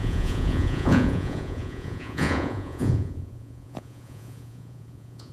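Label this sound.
elevator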